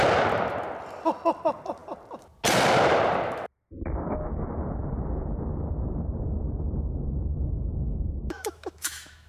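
Magnum Research Desert Eagle .50 AE pistol firing: one loud shot with a long echoing decay, and a second loud blast about two and a half seconds in. After that comes a steady low rushing noise lasting several seconds, then a few sharp clicks near the end.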